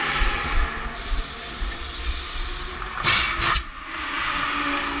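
Busy race-garage din with camera-handling knocks and rumble, and a short, loud double burst of hissing about three seconds in.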